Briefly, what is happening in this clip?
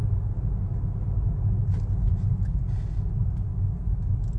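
Low, steady rumble of a car's engine and tyres heard from inside the cabin while driving slowly, with a few faint ticks.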